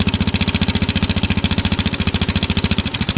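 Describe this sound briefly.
Small riding-mower engine idling loudly and steadily.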